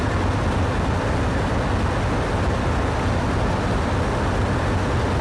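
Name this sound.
diesel locomotive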